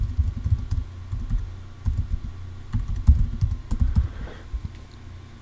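Typing on a computer keyboard: irregular runs of keystrokes heard as soft low thuds with light clicks, thinning out near the end.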